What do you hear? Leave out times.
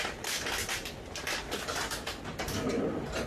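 Pot of oils simmering on the hob, giving irregular crackles and pops.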